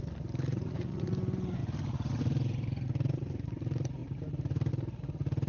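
Heavy motorcycle's engine running steadily under way, a low, even engine note with rapid firing pulses.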